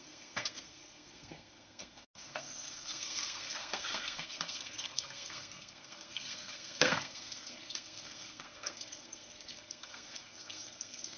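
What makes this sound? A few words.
water tap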